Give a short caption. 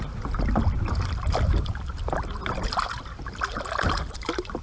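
Water sloshing and splashing around a fishing kayak as a hooked yellowtail is hand-lined up to the hull, over a steady low rumble. A few sharp knocks.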